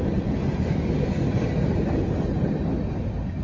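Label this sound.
freight train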